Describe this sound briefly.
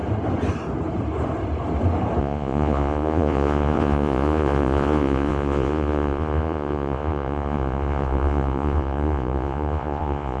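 Hankyu train running through a subway tunnel, heard from inside the front car.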